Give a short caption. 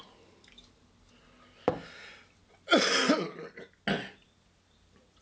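A man coughing and clearing his throat.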